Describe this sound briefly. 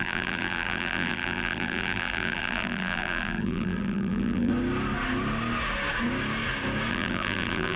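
The BMW E36's swapped-in M60B40 4.0-litre V8 is revved up and down over and over, heard from inside the cabin.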